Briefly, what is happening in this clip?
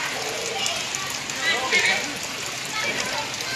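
Children's voices and calls with water splashing as people wade through thigh-deep floodwater.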